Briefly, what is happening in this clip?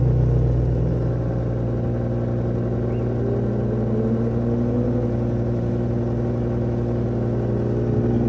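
Daikin ductless mini-split outdoor unit running.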